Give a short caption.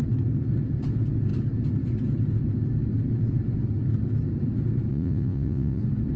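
Steady low rumble of engine and airflow noise inside the cabin of an Airbus A330-300 descending on approach, heard from a window seat beside the wing.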